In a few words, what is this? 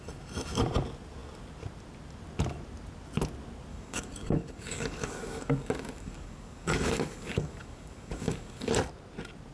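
fruit crushing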